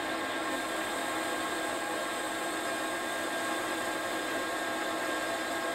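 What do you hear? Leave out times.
Metal lathe running under fine power feed while turning a cylinder blank down in diameter: a steady machine whine of motor and gearing, with the cutting tool taking a light cut.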